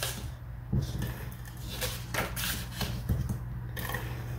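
Adhesive tape runner pressed and rolled along the back of a small piece of patterned paper, with soft paper rustling and a few faint clicks and taps.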